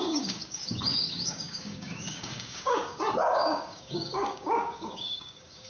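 Small dogs playing, giving a few short yaps and whines, the loudest about three and a half seconds in; birds chirp in the background.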